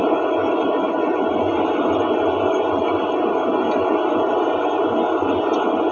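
Steady, even background noise with a few faint, light clicks.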